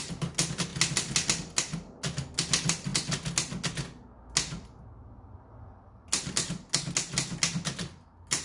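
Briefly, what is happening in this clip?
Remington Standard No. 7 upstrike typewriter being typed on.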